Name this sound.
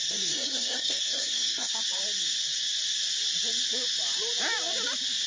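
monkey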